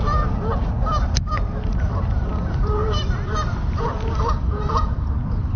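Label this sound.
goose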